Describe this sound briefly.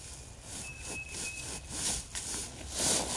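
Close rustling and crinkling noises in a string of short bursts.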